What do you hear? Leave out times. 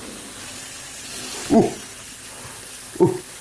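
Kitchen tap running cold water onto egg noodles in a stainless steel colander, with hands turning the noodles under the stream, to rinse them cold so they stop cooking.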